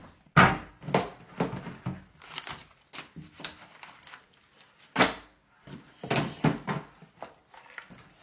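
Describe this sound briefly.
Cardboard jigsaw puzzle boxes and a plastic bag being handled and packed into a plastic storage bin: irregular knocks, thuds and rustling.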